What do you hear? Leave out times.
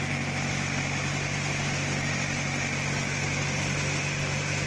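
Mahindra 415 DI tractor's four-cylinder diesel engine running steadily under load while driving a Gyrovator rotary tiller.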